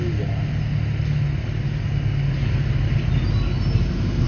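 Steady low hum of an engine running at idle.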